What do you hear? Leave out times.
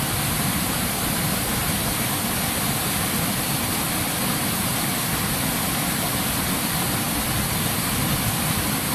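Waterfall pouring into a plunge pool close by: a loud, steady rush of falling water that does not change.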